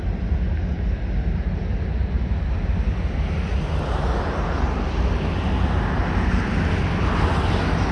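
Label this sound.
freight train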